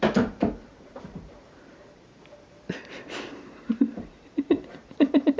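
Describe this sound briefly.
Ragdoll cats scrambling on a carpeted wooden cat tree: scattered short knocks and scuffs of paws and claws, with a brief rustle of paper underfoot.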